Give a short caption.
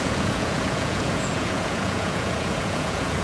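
A steady engine running at a low, even level.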